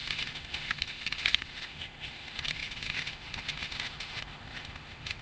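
Irregular crackling and snapping of dry sticks and twigs as two bald eagles shift and work the nest material, over a steady low background noise. A small cluster of louder snaps comes about a half to one and a half seconds in.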